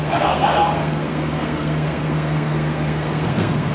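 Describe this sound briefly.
Players' voices calling out on an indoor futsal court.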